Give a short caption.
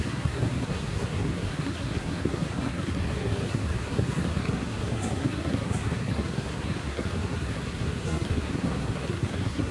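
Steady low rumbling background noise.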